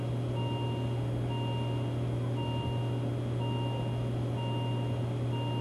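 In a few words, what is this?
patient monitor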